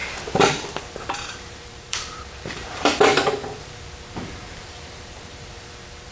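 A few sharp metallic knocks and clinks of a steel linear rod being handled on its bearings on a steel mill table, the loudest just after three seconds in, over a faint steady hum.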